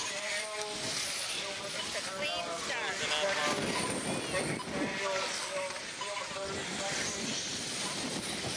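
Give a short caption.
Electric 1/10-scale RC stock cars racing on an oval, with a high motor whine that rises and falls as the cars lap, over the chatter of a crowd.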